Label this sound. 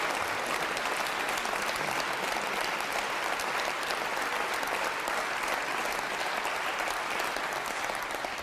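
audience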